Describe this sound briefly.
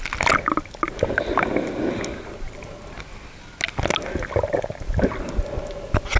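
Water sloshing and scattered sharp knocks, muffled by a waterproof camera housing as it dips from the surface to under water.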